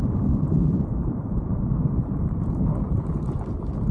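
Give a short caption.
Wind rushing over a helmet-mounted camera's microphone while riding, mixed with the crackle of bike tyres rolling over a gravel road.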